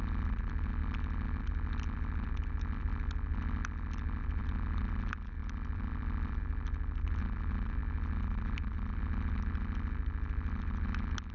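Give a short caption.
ATV engine idling steadily, with many sharp ticks of heavy rain striking the camera mounted on the machine.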